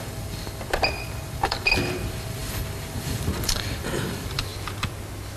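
A handful of faint, scattered clicks and taps on a laptop keyboard, the sharpest about three and a half seconds in, over a low steady hum.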